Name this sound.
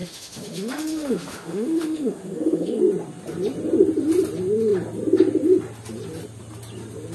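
pigeon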